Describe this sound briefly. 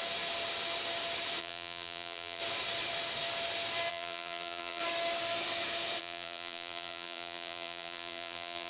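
500 W spindle of a mini CNC router running steadily, its router bit rough-carving a wooden relief panel: a constant high whine over the hiss of cutting wood, with a few humming tones that fade in and out as the machine moves.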